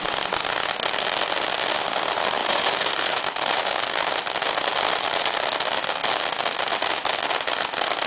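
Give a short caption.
Ground firework fountains spraying sparks, a loud continuous crackling hiss.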